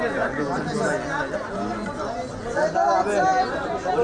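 Several people talking at once: overlapping chatter of voices, no single speaker standing out.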